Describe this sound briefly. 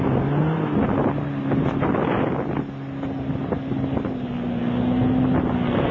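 Off-road 4x4 engine running under load, its pitch rising a little and settling as it revs.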